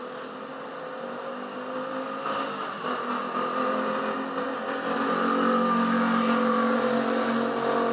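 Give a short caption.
Street traffic: motor vehicle engines passing on the road.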